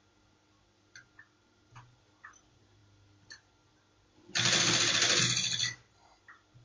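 Industrial sewing machine running in one short burst of fast stitching, about a second and a half long, a little past the middle, as it sews a zip onto trouser fabric. Before it come a few light clicks.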